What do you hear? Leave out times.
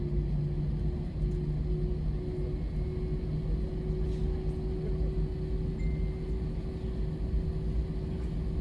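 Airbus A320-family jet airliner taxiing with its engines at idle, heard inside the cabin as a steady low rumble with a constant hum.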